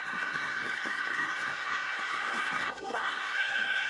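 A person screaming, holding one long high note at a steady pitch for about three seconds, then breaking off briefly and starting again at the same pitch.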